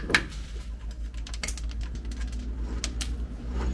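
A few sharp, irregularly spaced metallic clicks and clinks of a hand tool and steel parts knocking together, two of them close together near the end, during the removal of a tractor's PTO bearing bracket.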